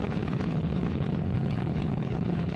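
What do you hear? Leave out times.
Ariane 5 ECA rocket at full thrust during its climb just after liftoff, its Vulcain main engine and two solid rocket boosters giving a steady, deep rumble that grows slowly louder.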